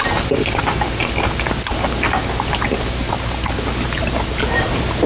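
A person chewing a mouthful of rice and seasoned oysters, close to the microphone: faint, scattered wet mouth clicks and smacks.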